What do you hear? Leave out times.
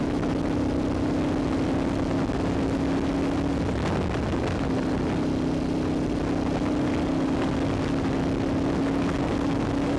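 Ducati 1098's L-twin engine pulling steadily at highway cruising speed, its note dipping and rising slightly a few times, with wind rushing over the microphone.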